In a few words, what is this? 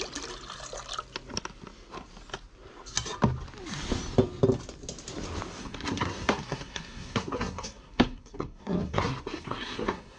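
pouring water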